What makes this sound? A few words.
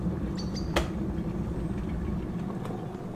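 kettle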